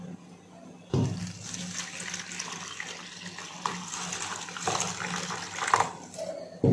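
Water poured from a steel vessel into a ceramic bowl of poha (flattened rice), a steady pour that starts suddenly about a second in and stops about five seconds later. A short thump follows near the end.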